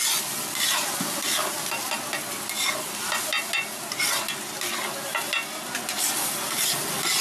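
A metal spatula scraping and clacking on a large flat griddle as it chops and stirs a frying egg mixture, with irregular sharp clacks over a steady sizzle.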